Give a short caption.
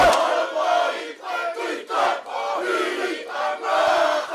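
Many voices calling out together in ceremonial Māori calling and wailing, with long falling calls.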